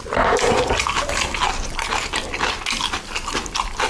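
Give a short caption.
Close-up chewing and crunching of spicy napa cabbage kimchi and rice, with a run of wet mouth clicks and short crunches. A wooden spoon scrapes and clacks against the rice bowl now and then.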